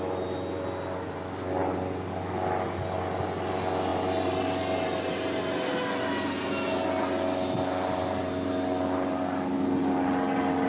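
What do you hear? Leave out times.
Radio-controlled F-18 model jet's 70 mm electric ducted fan, a steady multi-tone whine that grows louder as the model flies closer.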